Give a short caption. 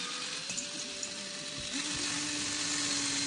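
A 12-volt cordless drill fitted with a polishing mop, running with a steady whine.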